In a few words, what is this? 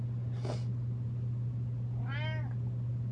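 cat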